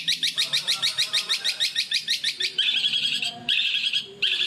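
Long-tailed shrike (cendet) singing: a fast run of sharp repeated notes, about seven a second, then, a little past halfway, three longer, steadier notes.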